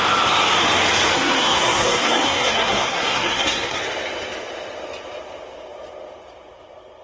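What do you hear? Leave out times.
A train passing along the railway line.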